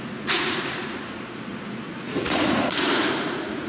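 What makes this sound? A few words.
softball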